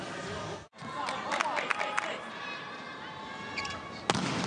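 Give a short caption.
Volleyball rally in an indoor arena: short squeaks.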